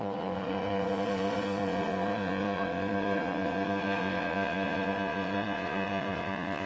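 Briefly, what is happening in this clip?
Model airplane's motor running at a steady throttle, a constant droning hum whose pitch wanders only slightly.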